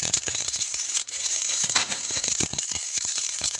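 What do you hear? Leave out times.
Electric arc welding on a steel trailer frame: the arc crackles and pops irregularly over a steady hiss.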